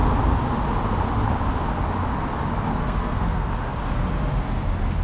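Steady road traffic noise from cars on the road alongside: a continuous low rumble of engines and tyres.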